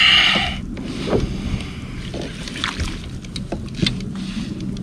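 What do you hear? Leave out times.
Water lapping and sloshing against a plastic kayak hull, with wind on the microphone, while a Shimano Ocea Jigger conventional reel is cranked against a heavy fish; scattered small clicks and knocks come from the reel and rod gear.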